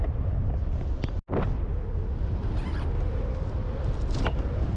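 Loud rush of airflow buffeting the microphone of a camera worn by a wingsuit pilot in flight, heaviest in the low end. It cuts out for an instant about one and a half seconds in.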